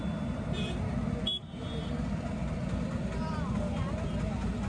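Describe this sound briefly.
Busy street-market din: a steady low rumble of traffic with background crowd chatter throughout.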